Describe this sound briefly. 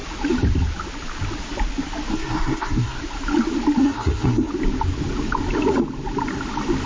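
Underwater sound of shallow lake water moving among rocks, picked up by a submerged camera: a continuous wash with frequent irregular low knocks and surges.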